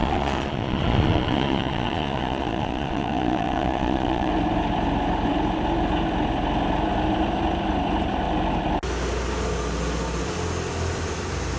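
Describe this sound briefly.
Large four-wheel-drive tractor's diesel engine running steadily as it drags a heavily loaded skid of steel pipes and tyres.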